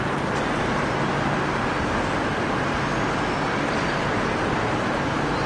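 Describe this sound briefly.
Steady ambient noise of a large railway station concourse: an even wash of background noise over a faint low hum.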